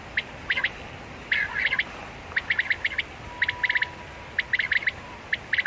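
Common quail calling: short clusters of quick, sharp, high notes, repeated about once a second.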